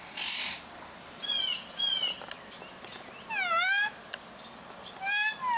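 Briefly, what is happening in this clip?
Lorikeets, including a Duyvenbode's lory, chattering: a string of short calls that swoop down and up in pitch.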